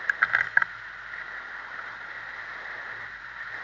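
Steady muffled noise from a hang glider in flight, heard through the camera's housing, with a few quick sharp clicks in the first second.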